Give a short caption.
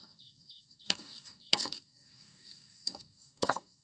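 A pestle knocks and grinds in a wooden cobek mortar, crushing cooked eggplant. The strikes are sharp and irregular, sometimes several close together, with softer scraping between them.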